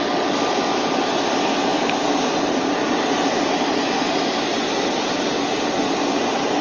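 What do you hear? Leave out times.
Steady mechanical drone and rush with faint thin whining tones above it, unchanging throughout.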